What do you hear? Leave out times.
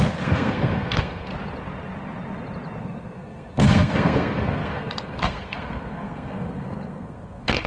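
Aerial fireworks shells bursting.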